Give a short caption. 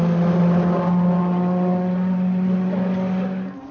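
Racing car engine running hard at high revs.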